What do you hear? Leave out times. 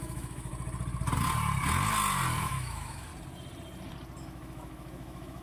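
Yamaha FZ V3's single-cylinder engine idling just after starting.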